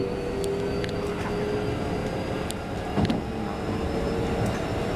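Keikyu 1500-series commuter train running, heard from inside the car: rumble of the wheels on the rails under a steady whine from the motors, which shifts slightly in pitch about two seconds in. A single knock about three seconds in.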